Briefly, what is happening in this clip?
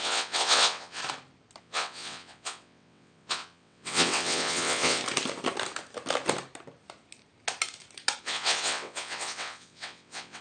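Dry, hard grain pellets being snapped by hand and rattling into a plastic tray, with a kraft paper bag crinkling. The sound comes in irregular bursts of crackling and rattling, separated by short quiet gaps.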